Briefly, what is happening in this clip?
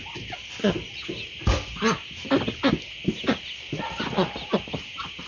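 A flock of young hens clucking.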